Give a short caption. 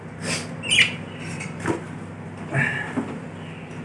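Pet budgerigars giving several short chirps.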